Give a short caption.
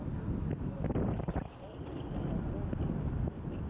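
Wind buffeting a bike-mounted camera's microphone at racing speed on a track bicycle: a loud, continuous low rumble that surges and eases several times.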